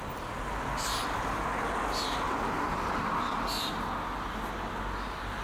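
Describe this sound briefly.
Town street ambience.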